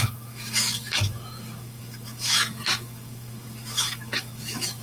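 Cardboard baseball cards being flicked through and slid against one another: several short, faint swishes and flicks, over a steady low hum.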